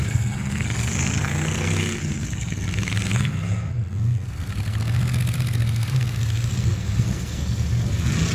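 Several demolition derby cars' engines running loudly and revving, one rising in pitch about two seconds in, with bursts of broad hiss over the engine noise.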